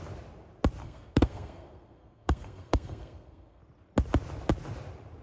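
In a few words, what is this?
fireworks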